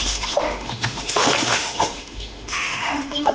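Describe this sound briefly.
An Aseel hen and her chicks moving about on feed in a cardboard box: irregular pecking taps and scratching, rustling on the cardboard.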